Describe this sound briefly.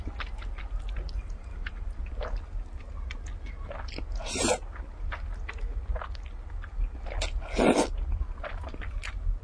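A person slurping and chewing black bean sauce noodles (zhajiangmian) close to the microphone.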